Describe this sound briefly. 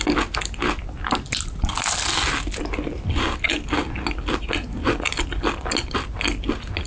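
Close-miked chewing of flaky kouign-amann pastry: crisp crunches and crackles as the caramelised layers break, with wet chewing between.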